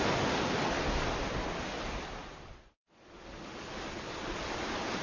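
Steady rushing noise, like wind or surf, with no engine or rotor tone in it. It fades out about two and a half seconds in, cuts to silence for a moment, then fades back in.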